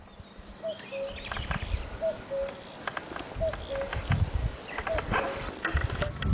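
Outdoor countryside ambience: a repeated two-note call, high then lower, about five times roughly a second and a half apart, over a faint steady high hiss. A few light handling clicks come through, with one sharp click near the end.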